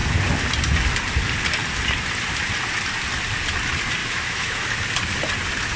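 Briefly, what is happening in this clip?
Hailstorm with rain: a steady hiss of falling hail and rain, dotted with scattered sharp ticks of hailstones striking surfaces, over a low rumble.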